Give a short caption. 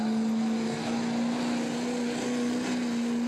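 Diesel pickup truck engines running hard under load while dragging a pulling sled, a steady high-revving drone.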